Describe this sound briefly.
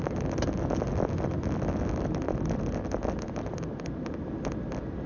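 Road and engine noise of a moving car heard from inside the cabin, with wind rumble on the microphone.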